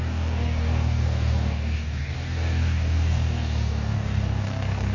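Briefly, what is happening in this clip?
Engine of a freshly rebuilt Kawasaki Brute Force 750 ATV, a V-twin, running while the quad plows snow, its engine speed rising and falling as the rider works the throttle.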